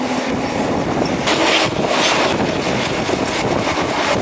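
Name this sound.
steam train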